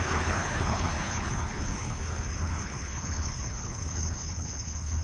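Crickets chirping as a steady, unbroken high trill, over a low rumble.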